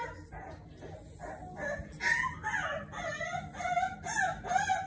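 Four-week-old American bully puppy crying in a quick run of short, high, wavering squeals and whines, growing louder from about halfway through.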